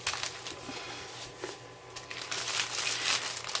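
Plastic wrapping around a bundle of bagged diamond-painting drills crinkling as it is handled. The crinkling is faint at first and grows louder and denser in the second half.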